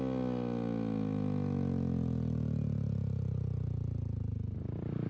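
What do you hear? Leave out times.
Yamaha Aerox 155 scooter's single-cylinder engine running through an aftermarket Corse Italian Performance exhaust.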